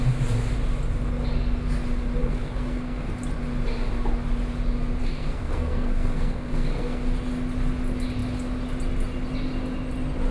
Dongshan Station, Yilan County - In the toilet
In the toilet, The sound of the train traveling through, Binaural recordings, Zoom H4n+ Soundman OKM II